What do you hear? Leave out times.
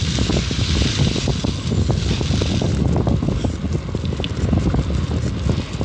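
Wind buffeting the microphone of a camera carried on a moving bicycle, a loud, gusty rumble that rises and falls unevenly.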